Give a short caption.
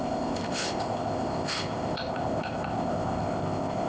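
Kimchi soup boiling in a hotpot over a steady hum.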